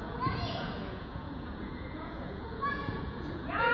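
Children's voices calling out during football play on an open pitch, with short calls early on and a loud, high shout starting near the end.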